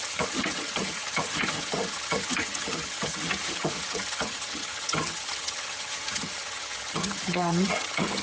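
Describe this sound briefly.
Onions and eggplant pieces sizzling in olive oil in a frying pan, with scattered sharp taps of a knife slicing eggplant on a wooden cutting board.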